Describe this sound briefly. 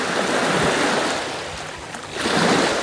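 Small lake waves lapping and washing over a stony shore among reeds.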